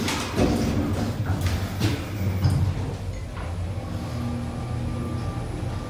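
Lift car doors sliding shut with a few clicks and knocks, then a steady low hum with a faint thin whine as the lift sets off, heard from inside the car.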